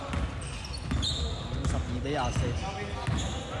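Basketball being dribbled on a hardwood court in a large sports hall: a short, dull bounce repeating about every three-quarters of a second.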